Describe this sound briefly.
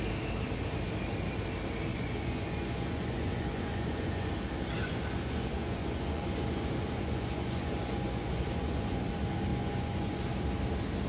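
Steady rumble inside an airliner's cabin on the ground, with a faint steady hum.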